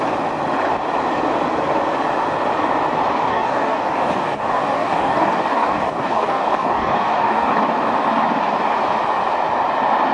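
Four-cylinder LMS Princess Royal class Pacific steam locomotive No. 6201 Princess Elizabeth running past at speed with its train. It makes a steady, loud rush of steam exhaust and wheel-on-rail noise.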